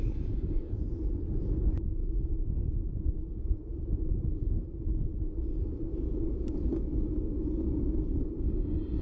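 Steady low rumble of wind buffeting a handlebar-mounted GoPro's microphone, mixed with tyre noise from a road bike ridden at speed.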